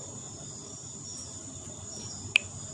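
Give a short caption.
Insects trilling steadily at a high pitch, with a regular chirping pattern just below the trill.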